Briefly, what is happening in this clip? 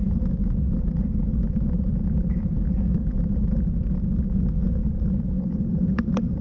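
Wind buffeting the microphone of a bike-mounted action camera on a moving road bike, mixed with tyre and road rumble over tarmac and cobbles: a loud, steady, low rush with a few short knocks.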